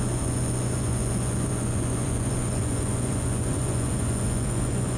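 A steady low drone under an even hiss, with no rhythm or change in pitch.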